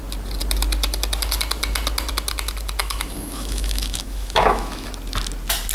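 Reagent powder being tapped from a folded paper sachet into a small glass sample vial: a quick run of light ticks, about nine a second, for a few seconds, then softer handling sounds and a brief rustle.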